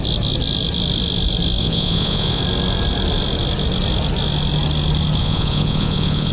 五結鄉利澤村, Yilan County - Insects sound
Night of farmland, Traffic Sound, Insects sound
Zoom H6 MS+ Rode NT4